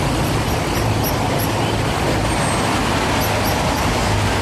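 Wind buffeting the phone's microphone: a steady, uneven low rumble.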